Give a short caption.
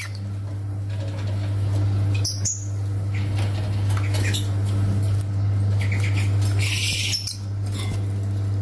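Lovebirds giving short high chirps and squawks, a handful of times, over a loud steady low hum.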